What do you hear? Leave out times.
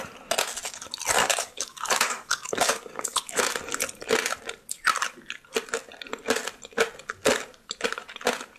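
Close-miked biting and chewing of an apricot tanghulu: the hard sugar-candy shell cracking and crunching over the soft apricot in dense, crackling bites.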